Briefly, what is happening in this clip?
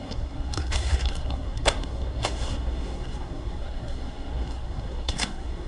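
Close-miked chewing and biting of a fried sweet potato fry.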